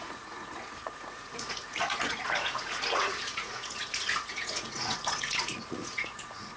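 Water splashing in a bathtub as a baby is washed by hand: irregular small splashes and trickles, busiest from about one and a half seconds in.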